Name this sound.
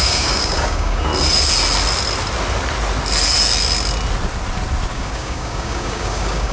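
fishing reel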